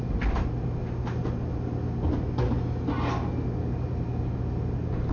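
A few short knocks and clunks of a kitchen door or cupboard being opened and shut, over the steady low hum of a restaurant kitchen's exhaust hood.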